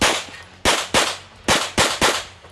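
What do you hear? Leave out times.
Handgun fired rapidly through a practical-shooting stage run: dozens of shots in quick strings, many in fast pairs, with short pauses between shooting positions.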